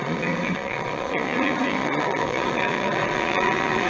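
Steady mechanical hum with a few held tones, coming from a television's speaker during a live cycling-race broadcast and picked up off the set in a room.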